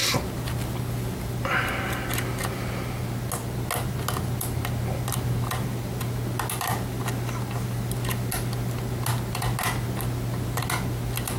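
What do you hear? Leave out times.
Metal lock pick clicking against the pin stacks inside an EVVA ALS euro cylinder during single-pin picking under tension: irregular small sharp clicks, over a steady low hum.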